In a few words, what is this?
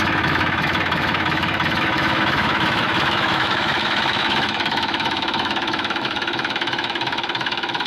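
tractor engine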